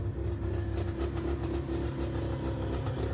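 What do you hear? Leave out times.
Engine of a stripped-down Volvo Duett project car.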